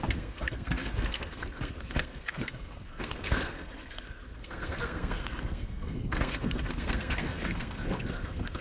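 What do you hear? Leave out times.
Mountain bike descending a rough downhill trail: tyres and bike clattering over the ground with many sharp knocks, over a steady low rumble.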